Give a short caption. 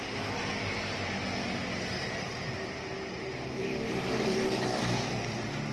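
Suzuki A100's two-stroke single-cylinder engine running, revved up and let back down several times.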